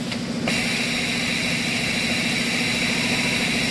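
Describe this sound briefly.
Automatic pneumatic PVC conduit pipe bending and socketing machine running.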